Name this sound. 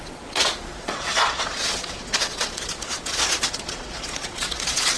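plastic bag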